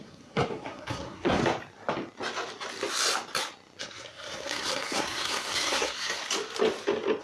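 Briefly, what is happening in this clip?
Clear plastic wrapping crinkling and rustling as it is pulled off a plastic appliance housing, mixed with taps and knocks of the housing being handled.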